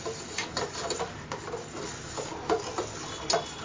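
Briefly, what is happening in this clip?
A steel ladle stirring and scraping milk in a stainless steel saucepan, with irregular clinks of metal on metal against the pan, over a steady hiss. The milk is being boiled down and is stirred to keep it from sticking to the bottom.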